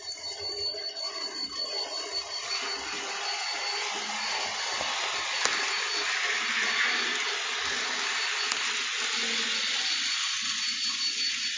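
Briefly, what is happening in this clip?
Model train running along the layout's track.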